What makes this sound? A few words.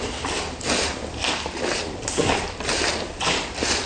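clothing rustle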